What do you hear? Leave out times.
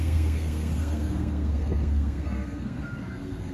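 Boat outboard motor throttling down, its low pitch falling.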